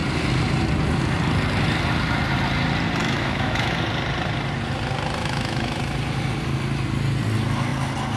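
Small go-kart engines running steadily as several karts drive around the track.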